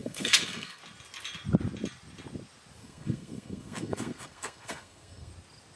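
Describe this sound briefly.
Metal tube pasture gate and a plastic feed tub being handled.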